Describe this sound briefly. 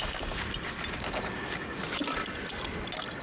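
Irregular clicks, taps and light metallic clatter of metal roofing brackets, fasteners and rails being handled and screwed onto corrugated fibre-cement roof sheets, with a few brief high squeaks.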